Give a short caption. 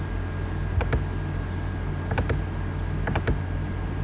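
Computer mouse clicking.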